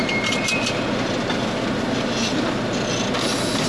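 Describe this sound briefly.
A semi truck's diesel engine idling, heard from inside the cab as a steady low rumble.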